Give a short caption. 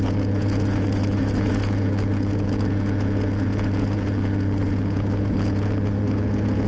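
A vehicle's engine running at a steady cruising speed, a constant low drone, with noise from travel over a snow-packed road.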